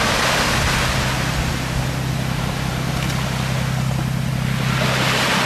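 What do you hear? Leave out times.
Small waves washing onto a beach, each one swelling up and falling away, about five in all.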